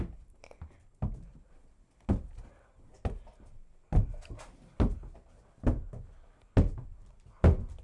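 Heavy footsteps thudding on the floor, about one a second and quickening slightly, picked up close by a handheld camera's microphone.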